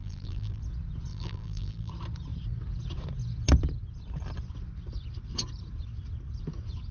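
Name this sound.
hand tool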